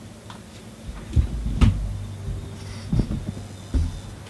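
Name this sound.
handling noise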